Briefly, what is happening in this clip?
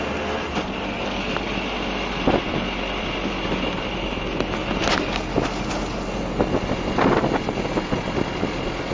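Auto-rickshaw engine running steadily, heard from inside the open cabin, with a few loud knocks and rattles along the way.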